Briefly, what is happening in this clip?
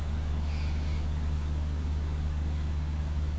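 A loud, steady low hum that stays the same throughout.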